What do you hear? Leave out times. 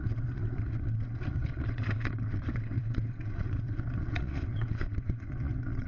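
Mountain bike descending a rocky dirt trail, heard through an action camera mounted on the rider or bike: a steady low drone of wind and tyre rumble, with frequent small clicks and rattles as the bike goes over stones.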